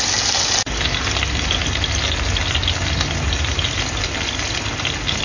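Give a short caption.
Fish steaks sizzling in hot oil in a frying pan, a steady hiss with fine crackling spatter.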